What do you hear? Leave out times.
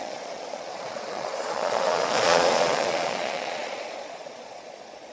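Small sea waves breaking and washing up a sandy beach.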